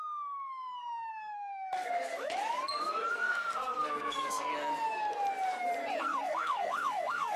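Police siren: a long falling wail, then a rise and another slow fall, switching about six seconds in to a fast yelp of about three sweeps a second.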